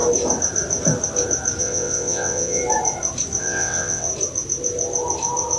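A cricket chirping steadily, a high pulsing trill of about seven or eight pulses a second. Under it, faint long held tones.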